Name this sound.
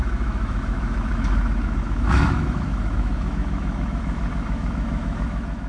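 car engine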